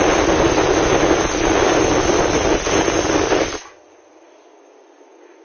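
Loud steady hiss that cuts off abruptly about four seconds in.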